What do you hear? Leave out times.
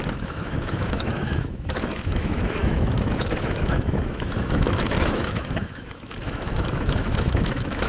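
Wind buffeting a chest-mounted camera's microphone as a Nukeproof Scalp downhill mountain bike descends a rocky gravel trail at speed, the tyres and frame rattling over the stones.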